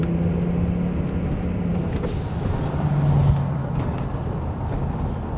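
A Class C motorhome's engine and road noise heard from inside the cab while driving, a steady low hum whose note drops and grows louder for a moment about two and a half seconds in.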